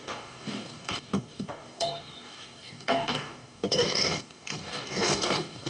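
Wrenches and other hand tools clinking, knocking and scraping on the rusty bolts and pipe of a tractor's exhaust, with a few sharp metallic clinks that ring briefly and two longer scrapes in the second half.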